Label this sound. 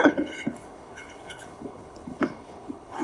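impact wrench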